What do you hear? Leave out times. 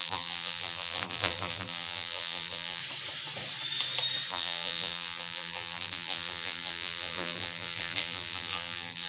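Whole-wheat puri deep-frying in hot oil in a kadhai: a steady sizzle, broken by sharp clicks and taps of a metal spatula working the puri against the pan.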